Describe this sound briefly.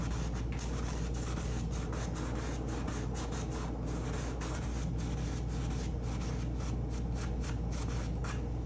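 Paintbrush scrubbing and dabbing paint onto a stretched canvas: a rapid, irregular scratchy rubbing over a low steady hum.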